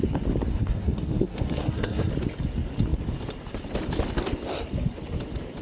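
Mountain bike riding fast down a dry dirt trail: a steady low rush of tyres rolling over loose dirt and wind on the microphone, with frequent sharp clicks and knocks as the bike rattles over bumps.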